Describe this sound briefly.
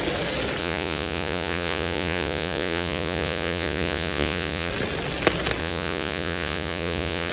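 Heavy downpour falling steadily on a wet paved street, a constant even hiss.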